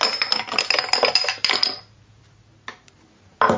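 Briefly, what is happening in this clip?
Two bottle caps knocked off by the game's wall-mounted bottle opener, each dropping and clattering down through wooden dowel pegs behind plexiglass with a ringing metallic rattle.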